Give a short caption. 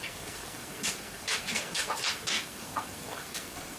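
A dog sniffing and panting faintly.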